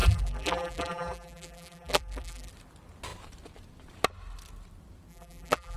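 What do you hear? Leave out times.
Hatchet splitting small firewood rounds.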